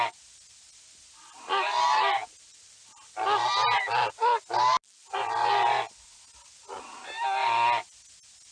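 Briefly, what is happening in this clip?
Goose honking.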